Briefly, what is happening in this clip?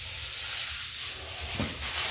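Aerosol can of oven cleaner spraying degreaser onto a greasy engine block, a steady hiss with a few light knocks.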